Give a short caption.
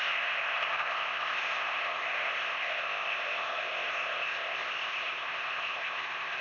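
Black Hawk helicopter running steadily on the ground after landing, its turbine engines and turning main rotor making a loud, even noise.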